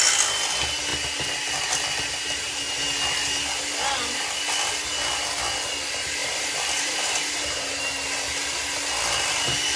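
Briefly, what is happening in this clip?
Electric hand mixer running steadily at a constant speed, beating an egg into thick sour cream cake-donut batter in a stainless steel bowl, with a few clicks of the beaters against the bowl.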